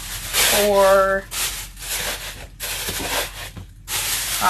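Thin plastic shopping bags crinkling and rustling in repeated bursts as they are stuffed into a plastic bag-holder tube. A short held vocal note, like a hum, sounds twice: about a second in and at the very end.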